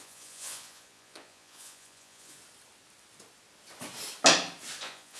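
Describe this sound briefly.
Wooden moulding strips handled and set down on a workbench: scattered light knocks and rustles.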